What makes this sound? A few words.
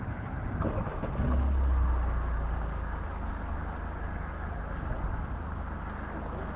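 car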